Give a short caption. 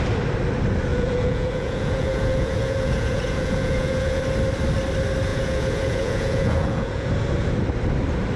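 Electric go-kart motor whining steadily, its pitch sliding up and down as the kart speeds up and slows through the corners, over a constant low rumble of the kart on the concrete track.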